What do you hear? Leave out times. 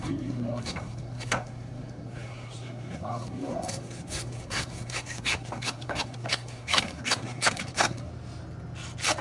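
Hand saw cutting through a deer carcass.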